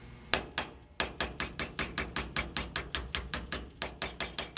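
Small hammer tapping a steel pin punch to drive the ejector pin out of a rifle bolt: a few spaced taps, then a steady run of light, quick taps, about five a second, each with a faint high metallic ring.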